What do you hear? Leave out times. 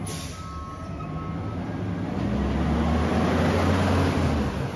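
Front-loader garbage truck with an automated cart arm.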